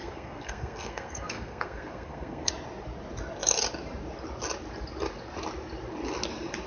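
Ruffles ridged potato chips being chewed, with faint, irregular crunches and a few sharper cracks.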